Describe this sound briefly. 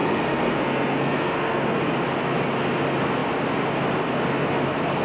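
Continuous running noise of a press-line conveyor and its factory machinery: an even, unbroken rush with a faint steady hum underneath, no separate knocks or clanks.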